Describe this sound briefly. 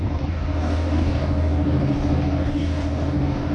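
Small fishing boat's engine running steadily under way.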